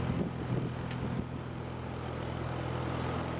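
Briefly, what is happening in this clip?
Wisconsin THD air-cooled gas engine running steadily on a roofing conveyor.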